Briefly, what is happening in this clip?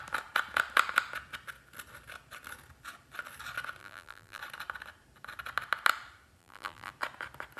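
Thin metal tool scratching and scraping pressed eyeshadow out of the pans of a metal palette, breaking the powder into crumbs in runs of quick strokes.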